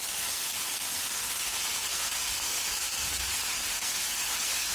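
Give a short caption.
Smash burger patties, potatoes, onions and bacon sizzling on a hot Blackstone flat-top griddle: a steady hiss of frying fat.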